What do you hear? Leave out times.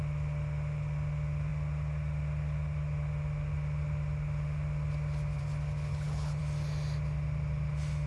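Steady low drone of a truck-mounted hydraulic access platform's engine running.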